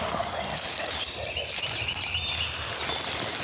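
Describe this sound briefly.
Dry leaf litter and the feathers of a dead wild turkey rustling and crackling as the bird is handled on the forest floor.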